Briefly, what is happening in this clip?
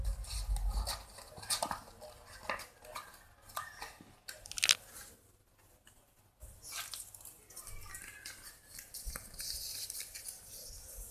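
Paper being folded and creased by hand: irregular rustles, crinkles and small sharp clicks.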